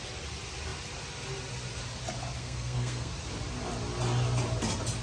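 Steady low rumble of gas burners under a row of karahi woks, with a faint hiss of frying and a few metal clinks near the end.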